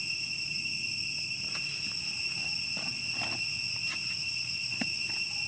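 Steady, high-pitched drone of insects, with a few faint short chirps or clicks here and there.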